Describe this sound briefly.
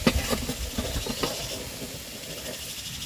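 Birds chirping over and over in short, high, rising calls.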